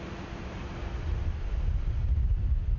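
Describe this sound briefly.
Fire hose spraying a strong stream of water, a steady rushing hiss.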